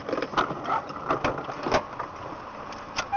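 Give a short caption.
A rapid, irregular run of sharp knocks and clattering.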